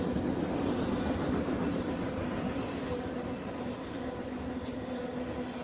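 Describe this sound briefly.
Intermodal freight cars rolling past with a steady rumble, their wheels squealing in repeated high-pitched streaks.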